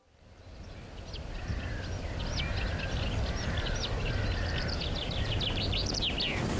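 A songbird singing a long run of short, high chirping notes that come faster toward the end, over faint outdoor background noise. A brief rush of noise rises near the end.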